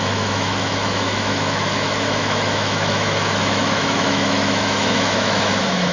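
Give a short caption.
Valtra T191 tractor's six-cylinder diesel engine running steadily under load while working wet paddy mud, its note shifting up and down a few times.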